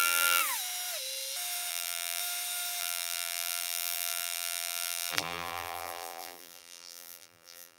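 Variable-speed mini wood lathe motor whining as it starts; its pitch falls as the speed is turned down for sanding to about 2000 RPM, then holds steady. About five seconds in there is a sharp click, and the whine drops away to a quiet hiss.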